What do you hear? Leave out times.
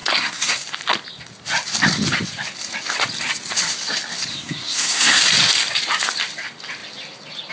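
Two puppies playing and scuffling, with rustling over dry leaves and occasional short barks.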